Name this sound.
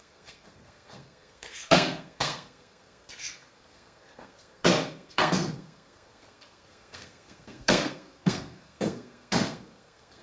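banging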